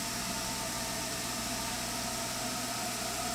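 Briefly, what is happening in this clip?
Steady hiss and low hum of workshop machinery with a faint wavering whine.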